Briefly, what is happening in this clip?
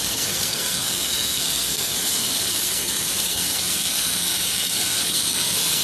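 Z-scale model trains running on the layout track.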